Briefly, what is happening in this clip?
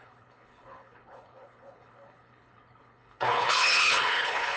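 Electric miter saw making two cuts through wooden deck spindles. Each time the motor starts with a whine.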